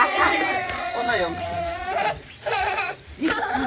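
A baby crying and fussing: one long drawn-out wail over the first two seconds, then shorter broken cries, with adult voices talking over it.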